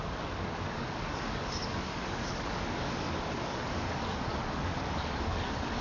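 Steady outdoor city background noise: a constant hiss with a low, fluctuating rumble of distant traffic and wind, and a few faint, short high chirps.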